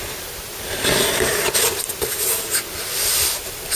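Cardboard board-game box and paper rules sheet being handled: rustling and sliding with a few light clicks and taps, starting about half a second in.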